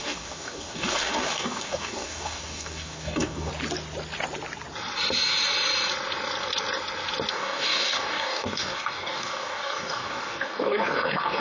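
Water splashing and sloshing around swimmers at the surface, over a low steady hum. About halfway through it changes to a duller, steadier underwater hiss broken by a few sharp clicks.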